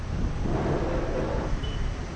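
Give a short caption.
Street traffic: a steady rumble of passing motorbike and car engines.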